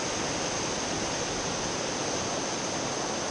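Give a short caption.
Steady rush of white water on a small river: water spilling over a low weir and breaking in rapids around the bow of a kayak.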